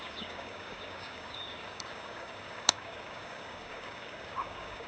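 Slip-joint pocket knife's blade being opened and snapping into place on its backspring: one sharp click about three seconds in, with a fainter click a second before it, over a faint steady hiss.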